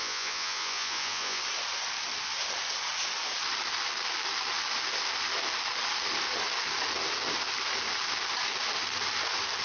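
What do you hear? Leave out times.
Potato sticks deep-frying in a pot of hot oil, a steady sizzle.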